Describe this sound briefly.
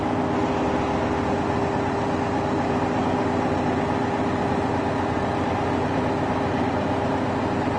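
Liebherr LTM 1220-5.2 mobile crane's diesel engine idling steadily.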